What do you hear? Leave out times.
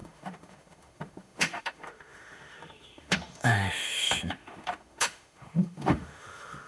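Hands working the lock cables and clips inside a Nissan Versa door: a string of sharp clicks and knocks of plastic and metal parts.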